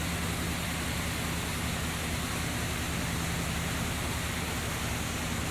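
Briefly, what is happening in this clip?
Steady rush of water through a canal lock, with a low steady hum underneath.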